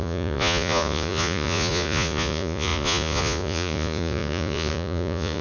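Packaging crinkling and tearing as a spice-mix packet is opened by hand, with scattered light clicks and rustles, over a steady low hum.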